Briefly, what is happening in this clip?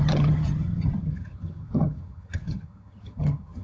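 Bass boat outboard motor running at low speed with a steady hum, the boat just off plane.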